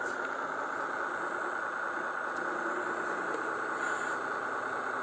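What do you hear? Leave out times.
Model dump truck running with a steady engine-like drone and a high whine on top.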